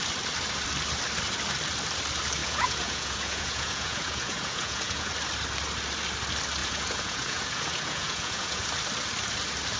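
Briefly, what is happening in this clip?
Water fountain splashing steadily into its pool, a constant even rush of falling water.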